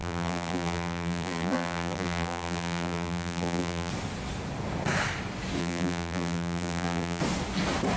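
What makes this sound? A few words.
mat impacts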